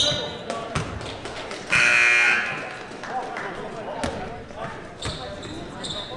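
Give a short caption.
A basketball being dribbled and bouncing on a hardwood gym floor, with players' and spectators' voices echoing in the large gym.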